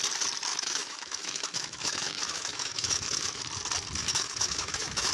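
Dense crackling and rustling from a phone's microphone being handled while moving outdoors, with a low wind rumble building from about two seconds in.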